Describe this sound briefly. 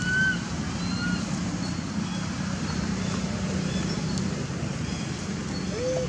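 Steady low rumble and hiss of outdoor background noise, with a few short, high, squeaky calls.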